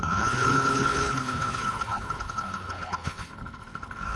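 Dirt bike engine revved twice. Each time the pitch climbs quickly, holds for about a second, then drops back toward idle. The second rev comes near the end.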